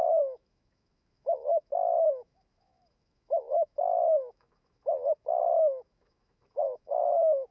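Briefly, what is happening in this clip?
Spotted dove cooing over and over.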